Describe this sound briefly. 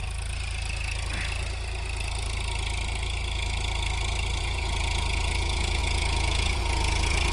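Massey Ferguson 9000 tractor's non-turbo diesel engine working under load as it pulls a plough through hard soil, growing steadily louder as it comes closer.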